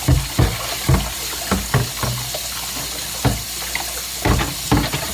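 Baby opossum chewing fruit close up: loud, irregular wet smacking and slurping, several smacks a second, with a short pause about halfway through.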